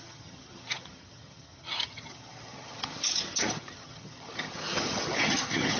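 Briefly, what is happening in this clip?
Metal hand tools and wiring being handled at a burner's steel junction box.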